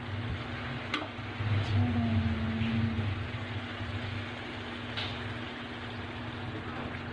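Pork pieces sizzling as they fry in a wok, a steady frying hiss with a low hum beneath it. A few sharp clicks come at about a half, one and a half and four and a half seconds in.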